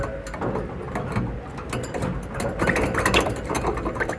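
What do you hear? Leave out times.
Budgerigars in a wire cage: dense, rattly clicking chatter and wing flutters.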